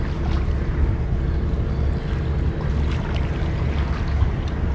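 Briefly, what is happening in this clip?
Wind buffeting the microphone over a steady low engine hum from out on the water.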